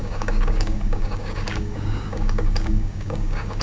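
Stylus tapping and scratching on a pen tablet as a word is handwritten: a run of light, irregular clicks over a steady low hum.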